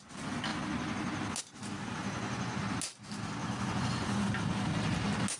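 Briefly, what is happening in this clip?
Hand hammer forging a red-hot piece of tractor disc plough steel held in tongs on an anvil: sharp metallic blows at an irregular pace, some ringing briefly, over a steady background noise.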